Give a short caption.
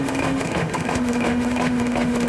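Industrial sewing machine running at speed in a zigzag stitch, a fast even needle ticking over its motor hum.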